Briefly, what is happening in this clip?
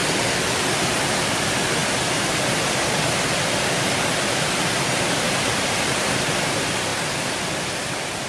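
Waterfall pouring into a rock pool.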